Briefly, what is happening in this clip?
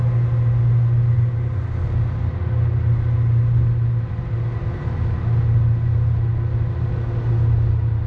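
A motorboat's engine running steadily at speed, a deep hum, with water rushing past the hull and wind on the microphone.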